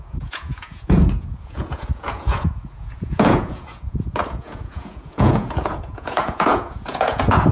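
Plastic Makita tool case being handled on a wooden floor: irregular clunks and knocks from the lid, the latches, and the drills and batteries inside it. The sharpest knocks come about three and a half and five and a half seconds in.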